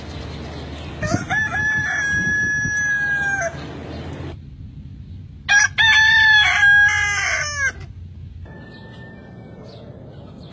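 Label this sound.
rooster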